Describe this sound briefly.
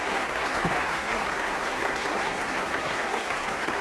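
Audience applauding.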